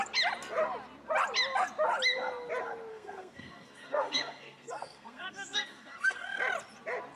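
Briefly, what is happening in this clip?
A dog barking over and over in quick, excited runs while it works an agility course, with a couple of short pauses.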